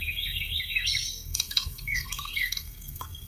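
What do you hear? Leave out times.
Songbirds chirping in quick series of short, falling notes.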